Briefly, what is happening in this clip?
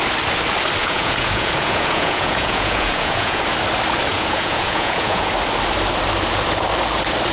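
Running water rushing steadily.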